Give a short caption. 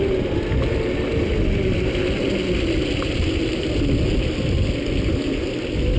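Segway personal transporter riding along: the motor whine wavers in pitch with speed, over tyre rumble and wind on the microphone.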